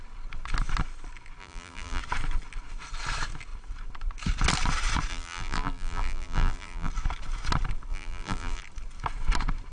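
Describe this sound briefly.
Skis swishing and scraping over snow, with frequent sharp knocks and clatter as they hit bumps on a forest trail.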